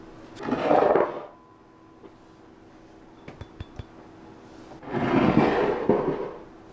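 Small glass dishes handled over a plastic mixing bowl as dry baking ingredients are tipped in: two swishing, scraping sounds of about a second each, near the start and about five seconds in, with a few light glass clinks between them.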